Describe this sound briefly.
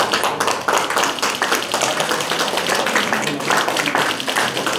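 Audience applauding: many hands clapping irregularly and steadily.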